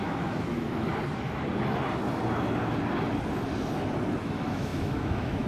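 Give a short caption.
Twin-turbofan business jet at takeoff power just after liftoff.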